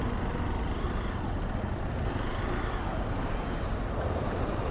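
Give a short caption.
Hero XPulse motorcycle ridden at a steady speed on a highway: the single-cylinder engine runs on under a constant rush of wind and road noise.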